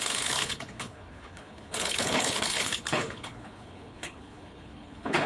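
Clamps being tightened on a steam-bending jig holding freshly steamed oak: two stretches of rapid ratchet-like clicking, about a second each, with a few single sharp metal knocks between and after.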